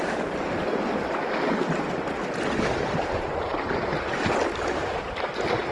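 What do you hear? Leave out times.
Whitewater rushing past a kayak's hull.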